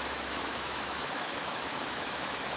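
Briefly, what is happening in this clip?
Steady rush of stream water cascading over rocks.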